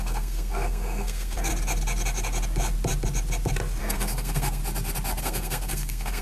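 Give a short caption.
Watercolour pencil leads, a Staedtler Karat and later a Faber-Castell Art Grip Aquarelle, scratching across watercolour paper in many short shading and hatching strokes, over a steady low hum.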